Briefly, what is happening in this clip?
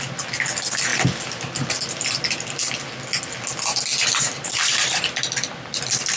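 Foil wrapper of a 2020 Bowman Draft Super Jumbo trading-card pack crinkling and tearing open, a dense crackling.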